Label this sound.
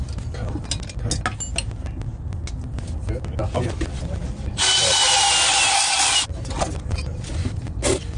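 drill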